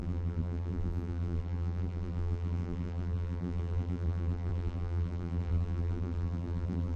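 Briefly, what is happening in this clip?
Motorcycle on the move: a steady low rumble of engine and wind noise at an even speed.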